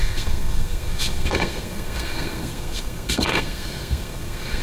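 A few light clicks and clinks of small metal parts being handled as the slotted-head screws and retaining ring come off a carburetor's choke cap and are set down on cardboard, the loudest a quick double clink about three and a half seconds in.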